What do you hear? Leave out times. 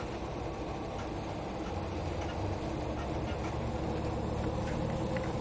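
Steady engine and road drone heard inside a truck cab driving in heavy rain, with rain hissing on the windshield and roof.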